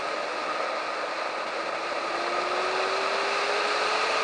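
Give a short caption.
Sport motorcycle at track speed heard from a camera mounted on the bike.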